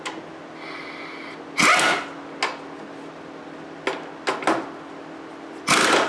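Impact wrench tightening the nut on a riding mower's transmission drive pulley: a short whir about half a second in, then two loud bursts around one and a half and five and a half seconds in, with a few metallic clicks between.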